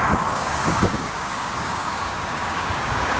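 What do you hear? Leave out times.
Twin-engine jet airliner's engines running steadily on final approach, the noise swelling and easing, with gusty wind buffeting the microphone in a few dull thumps.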